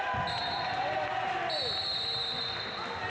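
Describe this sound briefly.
Futsal being played in an echoing sports hall: ball strikes and footsteps on the wooden court, short high shoe squeaks, and players' shouted calls.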